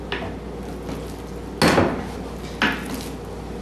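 Two knocks about a second apart, the first the louder, over quiet room tone, as focaccia dough and kitchen tools are handled on a stainless steel worktable.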